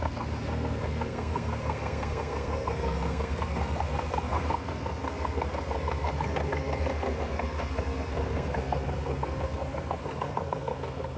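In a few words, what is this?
bulldozer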